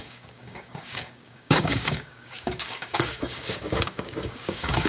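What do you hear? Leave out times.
A cardboard shipping box being opened by hand: a folding knife slitting the packing tape, and cardboard flaps pulled apart with scraping, tearing and rustling.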